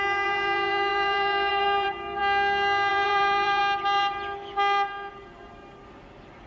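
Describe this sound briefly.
A train horn blast.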